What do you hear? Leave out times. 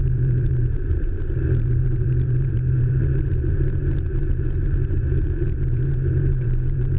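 A 1997 Ford F-350's turbocharged 7.3-litre Power Stroke diesel heard from inside the cab while driving.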